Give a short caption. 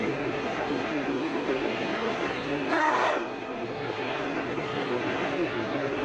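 Airbus A321 jet engines running as the airliner lands and rolls out on the runway.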